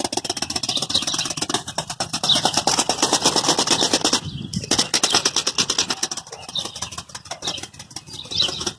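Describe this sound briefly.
Rubber-powered Flex model ornithopter flapping its wings in flight.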